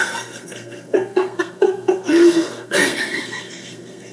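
A man laughing: a run of short chuckles about a second in, then a breathier laugh, fading near the end.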